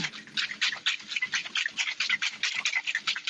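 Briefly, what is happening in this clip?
Ice rattling hard inside a metal cocktail shaker being shaken.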